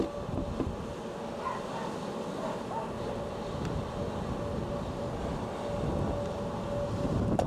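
Gale-force blizzard wind rumbling and buffeting, with a gust swelling strongest near the end. A steady mid-pitched whistling tone fades in and out over the rumble: the strange noise.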